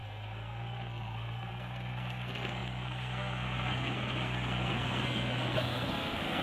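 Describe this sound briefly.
A motor vehicle's engine running with a steady low hum.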